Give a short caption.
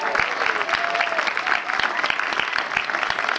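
An audience clapping steadily.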